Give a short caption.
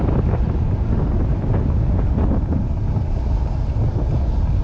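Wind buffeting the microphone: a steady low rumble of wind noise, with a few faint ticks.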